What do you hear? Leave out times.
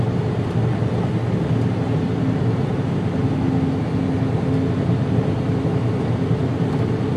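Truck engine running steadily, heard inside the cab as the truck drives slowly.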